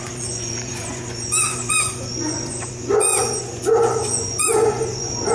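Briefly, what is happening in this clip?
Cairn Terrier barking: two higher yips.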